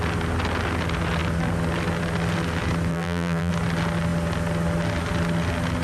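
Cessna 172's piston engine and propeller droning steadily in flight, with a rush of air over the airframe, heard from inside the cabin.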